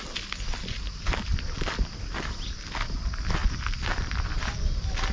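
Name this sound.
footsteps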